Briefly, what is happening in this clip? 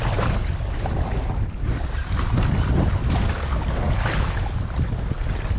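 Wind buffeting the microphone in a steady low rumble over the wash of the sea.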